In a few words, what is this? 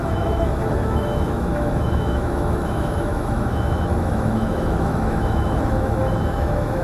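reversing alarm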